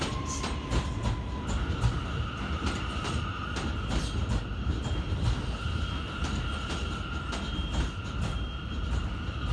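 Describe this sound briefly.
R179 subway train pulling into an elevated station, its wheels clacking over the rail joints, with a high whine that slowly falls in pitch.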